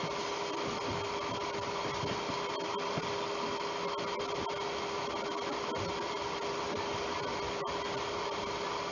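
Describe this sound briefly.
Steady running noise inside a moving electric suburban (EMU) local train coasting through the station approach.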